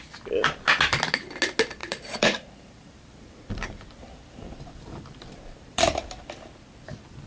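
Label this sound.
cocktail shaker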